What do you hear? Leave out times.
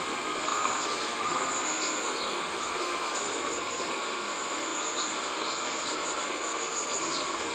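Outdoor ambience: insects chirping in short, rapidly repeated high pulses over a steady background rush, with scattered brief high chirps.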